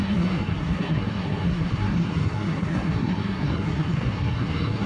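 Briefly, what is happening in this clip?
Tank cars of a loaded oil train rolling past with a steady low rumble of wheels on rail.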